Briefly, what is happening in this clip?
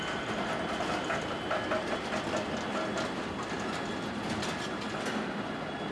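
Car assembly line machinery running.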